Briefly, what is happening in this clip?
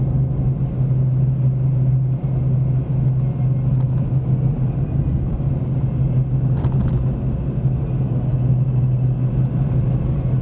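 Steady in-cabin car road noise while driving on a wet road: a constant low drone from the engine and tyres under a hiss of road noise.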